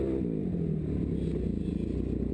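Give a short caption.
250cc motocross bike's engine, heard from the rider's helmet camera, revving up and down over and over as it is ridden hard around a dirt track, with the bike rattling over the ruts.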